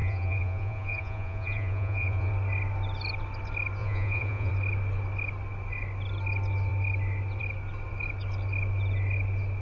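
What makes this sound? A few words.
cricket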